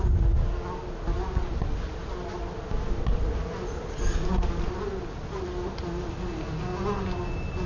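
A fly buzzing about, its drone wavering up and down in pitch as it moves, with two sharp clicks about three and four and a half seconds in.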